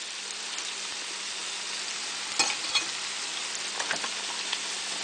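Hush puppies deep-frying in a saucepan of hot oil, a steady sizzle, with a few light clicks of a metal slotted turner against the pan as they are lifted out.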